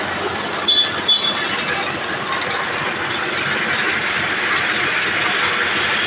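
Heavy road-paving machinery running with a steady mechanical rattle and clatter, and two short high metallic squeaks about a second in.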